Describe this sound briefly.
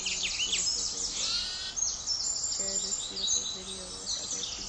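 A dense chorus of songbirds singing and chirping.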